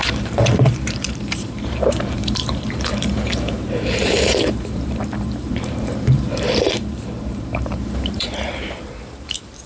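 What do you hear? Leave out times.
Close-miked eating.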